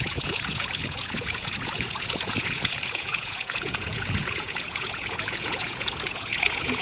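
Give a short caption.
Water from a tiered stone fountain trickling and splashing steadily into its basin.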